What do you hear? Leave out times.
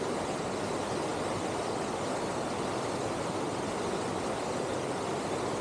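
A steady, unbroken rushing noise that holds the same level throughout, with no distinct strikes or tones.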